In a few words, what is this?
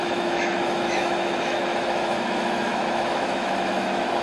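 sawmill engine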